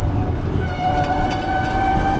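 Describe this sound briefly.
Sightseeing cart in motion: a motor whine that slowly rises in pitch as it gathers speed, over a steady low rumble.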